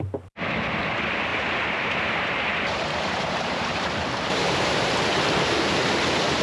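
Water churning and splashing in a crowded rainbow trout raceway, with fish thrashing at the surface and water pouring in over the inlet. A steady rushing splash starts suddenly about half a second in and grows a little louder near the end.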